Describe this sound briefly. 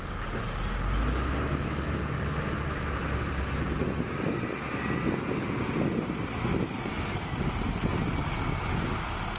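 Heavy diesel engines running: a Matador ML50 wheel loader's engine working as its bucket pushes into a sand pile.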